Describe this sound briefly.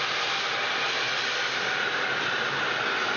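SE&CR steam locomotive standing with steam hissing steadily, a faint steady tone running through the hiss.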